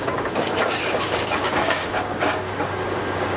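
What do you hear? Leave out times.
Big diesel engines of a Cat 5130B mining excavator and a Cat 777 haul truck running, with clanking and rattling as the excavator swings and empties its bucket of dirt and rock into the truck's bed.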